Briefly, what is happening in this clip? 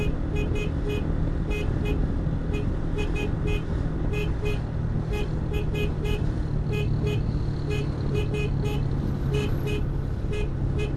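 Honda 160 motorcycle's single-cylinder engine running steadily under way, with heavy wind and road noise. Short beeps repeat throughout.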